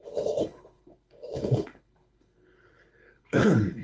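A man coughing in short bursts about a second apart, the last and loudest one near the end.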